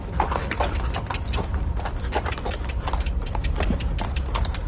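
Irregular small clicks and scuffs of a horse and handler moving on sand as the lead rope is tapped to ask the horse to step forward, over a low, steady rumble.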